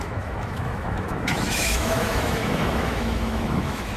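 A car door's latch clicks open about one and a half seconds in, followed by a short rustle as someone gets in, over a steady low rumble.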